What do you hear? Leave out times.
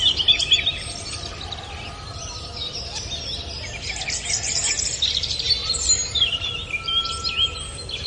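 Several small birds chirping and singing, with busy overlapping high trills and tweets.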